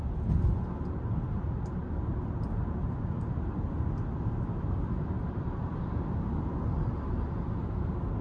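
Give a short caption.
Steady in-cabin noise of a 2023 Mitsubishi Xpander cruising at highway speed.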